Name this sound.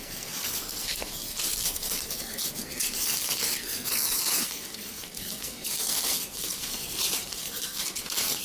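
bubble wrap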